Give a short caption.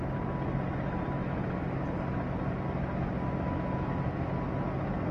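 Steady low drone of a moored ferry's diesel machinery running and exhausting through the funnel, with a faint high steady tone over the hum.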